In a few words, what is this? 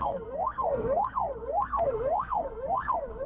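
siren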